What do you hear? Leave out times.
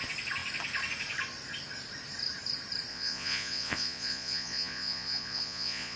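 Crickets chirping.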